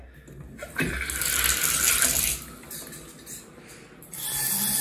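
Bathtub faucet being worked with a click, then water rushing from the tub spout about a second in. Near the end the flow switches to the overhead shower head, which sprays with a steady hiss.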